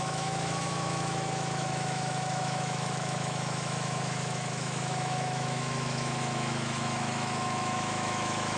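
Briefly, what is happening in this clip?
Lincoln Weldanpower AC/DC welder-generator running at speed just after starting, on its first run after a slip-ring repair: a steady engine drone with a high steady whine.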